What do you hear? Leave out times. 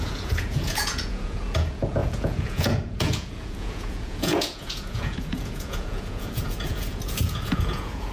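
Hand tools working at a metal ceiling electrical box: irregular clicks, scrapes and snips as the sheathing of the electrical cable is cut back to the clamp, with a few sharper metal clicks scattered through.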